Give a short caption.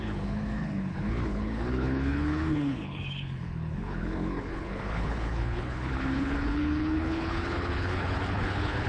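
Suzuki sport motorcycle engine revving up and easing off again and again as it accelerates through the gears, heard from the rider's seat under a steady haze of road and wind noise.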